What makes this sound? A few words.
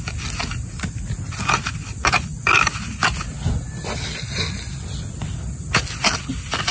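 scraping tool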